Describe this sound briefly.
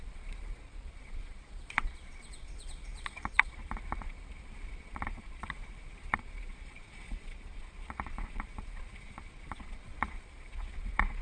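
Mountain bike riding over a rough dirt singletrack, heard up close from the rider's own bike: a steady low rumble of wind and tyres with frequent sharp clicks and rattles as the bike jolts over bumps and roots.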